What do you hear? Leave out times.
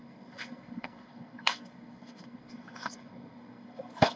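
Scattered light clicks and taps from laserdisc jackets being handled and set down on a table, irregular.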